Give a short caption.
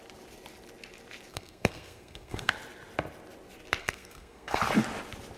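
Blue gym chalk and cloud soap crushed and crumbled by hand, with irregular sharp cracks and snaps.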